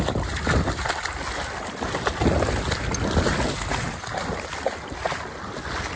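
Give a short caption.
Wind gusting on the microphone, with splashing as a small dog wades and trots through shallow water.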